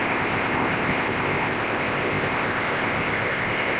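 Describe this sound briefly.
MAN B&W marine auxiliary diesel generator engine running steadily: a dense, even engine-room din with no separate strokes standing out.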